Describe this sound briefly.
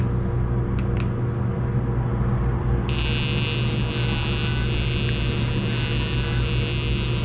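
Handheld laser (LIBS) metal analyzer firing against an aluminum extrusion to take an alloy reading.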